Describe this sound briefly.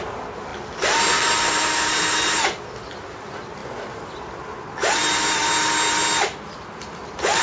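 Cordless drill-driver spinning in short runs, driving out the screws that hold a plasma cutter torch's handle together.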